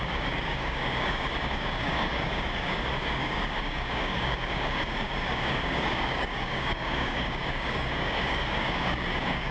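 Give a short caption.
Vertical wind tunnel airflow: a loud, steady rush of air up through the flight chamber, with a low rumble beneath, buffeting the microphone.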